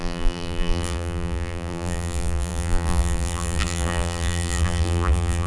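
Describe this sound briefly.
Wooden spoon stirring a thin milk, egg-yolk and yeast mix in a ceramic bowl, scraping round the bowl with a few light knocks against its side. A low steady hum runs underneath.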